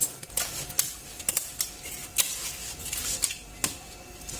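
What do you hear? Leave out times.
Kitchen scissors snipping through a porcupine fish's spiny skin: a run of irregular sharp clicks.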